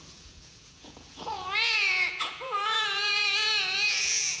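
Newborn baby crying: a short wail about one and a half seconds in, then a longer, steadier wail that stops just before the end.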